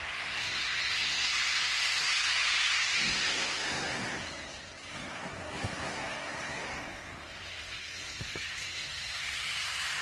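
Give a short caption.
Surf breaking on a shingle beach.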